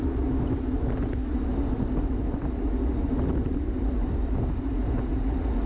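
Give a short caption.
Steady wind rush on a camera microphone riding along on a road bike at race speed, with an even tyre hum underneath.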